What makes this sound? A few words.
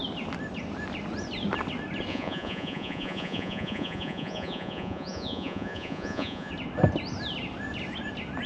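bird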